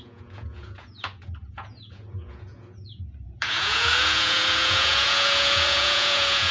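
Handheld angle grinder with a cutting disc starting up about two-thirds of the way in, whining up to speed and then running steadily and loudly. Before it starts, birds chirp, with a few light clicks.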